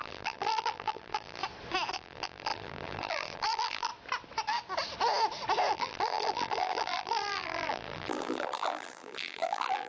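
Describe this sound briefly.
A baby laughing hard in repeated bursts of belly laughs and squealing giggles.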